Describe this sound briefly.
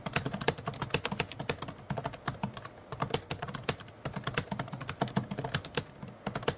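Typewriter being typed on steadily: a fast, dense run of keystrokes.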